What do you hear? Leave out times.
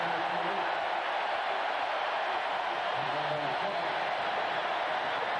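Large stadium crowd cheering steadily in a sustained ovation for the home team's defense after a stopped run.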